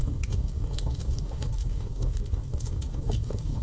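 Steady bubbling liquid sound with a low rumble and many irregular small crackles, like water boiling.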